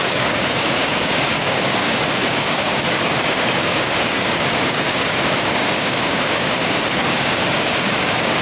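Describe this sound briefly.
Floodwater discharging through a dam's open spillway gates: a loud, steady rushing roar of white water and spray that does not change.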